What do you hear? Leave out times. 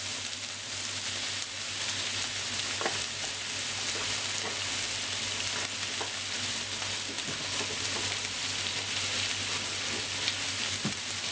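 Thinly sliced pork sizzling in oil in a nonstick frying pan: a steady high hiss, with a few faint clicks of wooden chopsticks against the pan as the meat is turned.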